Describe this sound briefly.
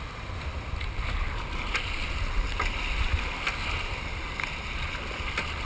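Choppy sea water sloshing around a kayak and surf washing over rocks, a steady rushing hiss with a low rumble underneath and occasional sharp splashes.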